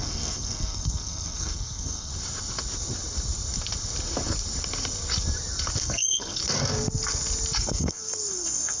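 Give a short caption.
A steady, high-pitched drone of insects. Under it, bedding and a foam mattress are being shifted, rustling.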